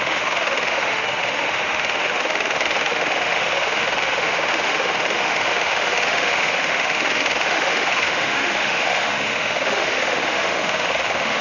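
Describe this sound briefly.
Light single-engine helicopter's turbine and rotor running.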